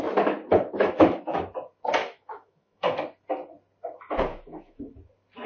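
Kitchen handling noises: a quick run of knocks and clatters as items are moved about in an open refrigerator, a heavier low thud about four seconds in like the fridge door shutting, then a short rustling scrape near the end as a wall cabinet is opened.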